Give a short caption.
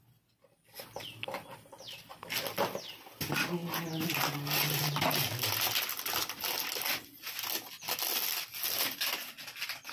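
Cardboard parts box being handled and opened by hand: irregular rustling and scraping of card and paper with several sharp clicks, as a steel oil-seal collar is taken out.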